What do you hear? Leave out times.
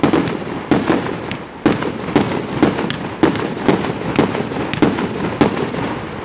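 A 200-shot compound firework cake of vertical variegated-colour report shells firing non-stop.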